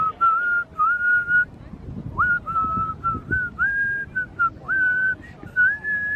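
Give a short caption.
A person whistling a tune: a string of held notes, many of them starting with a quick upward slide.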